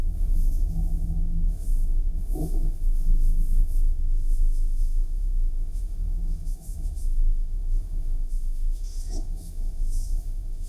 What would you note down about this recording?
one of thick metallic cables holding TV tower. contact microphone recording. to my surprise I've discovered not only hum and creak of the cable, but also some radio...